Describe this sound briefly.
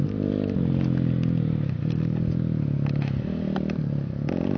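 Racing quad (ATV) engines revving hard as they approach and pass on a dirt track, the engine note rising and falling as the throttle changes.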